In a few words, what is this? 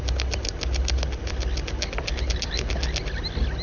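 insect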